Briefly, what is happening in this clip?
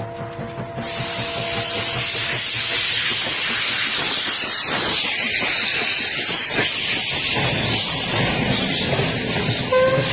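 Steam locomotive passing close by: exhaust chuffing at a steady beat.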